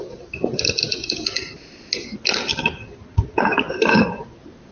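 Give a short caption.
Handling noise as a camera is picked up and set back in place.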